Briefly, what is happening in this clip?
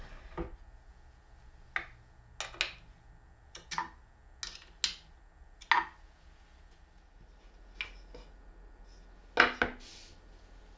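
Assembly handling sounds: scattered sharp clicks, taps and knocks of plywood parts and a metal bolt and washer being fitted.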